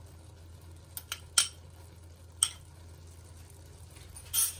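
Kitchen clinks: a small glass bowl and utensils knocking lightly against an aluminium cooking pot, four sharp clinks between about one and three seconds in, then a brief rustle near the end, over a low steady hum.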